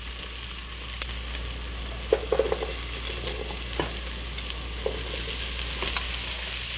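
Diced onion, garlic and jalapeño sizzling in hot olive oil in a pot, a steady frying hiss. From about two and a half seconds in there are a few knocks and clatters as diced celery and bell pepper are pushed off a plate into the pot.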